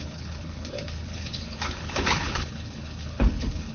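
Kitchen handling noises over a steady low hum: a short scraping rustle about two seconds in, then a single dull thump near the end.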